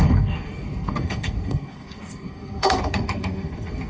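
Heavy stainless steel door being unlatched and swung open. There is a knock just after the start, a few light clicks, and a louder knock about three seconds in.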